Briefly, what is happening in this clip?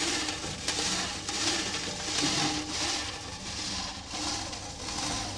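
YK160 oscillating granulator running.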